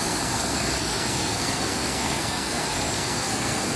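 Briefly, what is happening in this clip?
Steady rushing splash of pond fountain jets and an aerator spouting water onto the surface, with a low rumble underneath.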